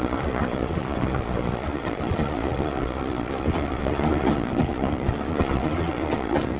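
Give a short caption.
Passenger train hauled by a Class 31 diesel locomotive running along the line: a steady rumble, with the wheels clicking over rail joints.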